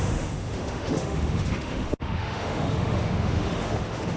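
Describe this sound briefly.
Ride noise from a moving golf cart.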